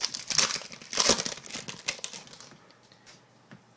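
Foil wrapper of a Crown Royale hockey card pack being torn open and crinkled by hand, a run of loud crinkling bursts over the first two and a half seconds. Then a few faint clicks and rustles as the cards come out.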